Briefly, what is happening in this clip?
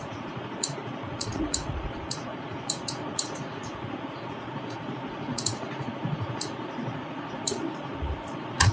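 Irregular clicks from a computer mouse and keyboard, several dozen in all, over a steady background hiss.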